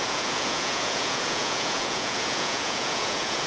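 River water pouring over a small concrete weir and churning in the channel below: a steady rush of falling water.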